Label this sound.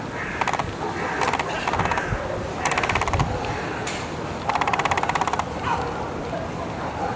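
bird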